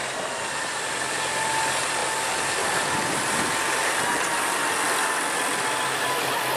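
Massey Ferguson 7614 tractor's six-cylinder diesel engine running as it drives past pulling a passenger trailer, getting a little louder in the first couple of seconds as it comes near.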